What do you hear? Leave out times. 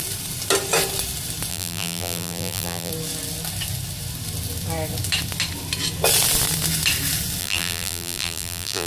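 Sliced onions sizzling in a stainless steel pot while a metal ladle stirs and scrapes them, clinking against the pot.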